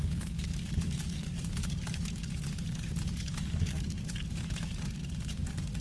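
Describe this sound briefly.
Experimental noise track: a steady low rumble under a dense layer of hiss and fine crackling.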